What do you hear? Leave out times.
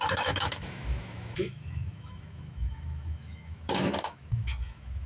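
Dozens of marbles rolling and clattering together down wooden marble-run tracks, a dense, continuous rattle of clicks.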